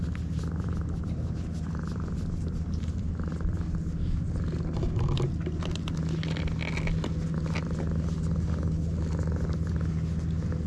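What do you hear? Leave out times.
Tabby cat purring steadily while being stroked on the head and chin, the sign of a relaxed, content cat.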